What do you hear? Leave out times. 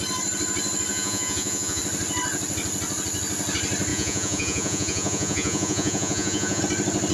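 T 36 band saw mill running and sawing sengon wood: a steady, evenly pulsing machine hum with a high steady whine over it.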